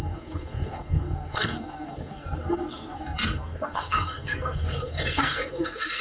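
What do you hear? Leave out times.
Metal spoon stirring semolina into boiling water in a metal cooking pan, scraping and knocking against the pan with a few sharp clinks spread through.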